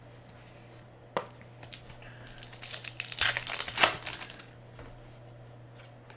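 A single tap, then a plastic-foil trading card pack (2017 Panini Elite Extra Edition) torn open and crinkled by hand for about two seconds, loudest near the middle.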